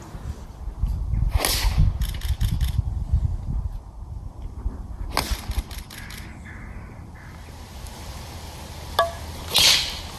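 Golf clubs striking balls off the tee: three sharp, sudden cracks, about one and a half seconds in, near the middle, and the loudest right at the end, with a fainter click just before the last. Low wind rumble on the microphone between the first two.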